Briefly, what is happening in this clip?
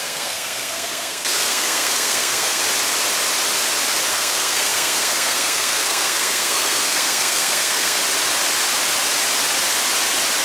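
Steady rushing of small waterfalls pouring into a river pool.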